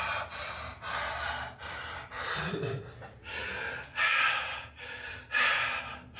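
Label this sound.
breathing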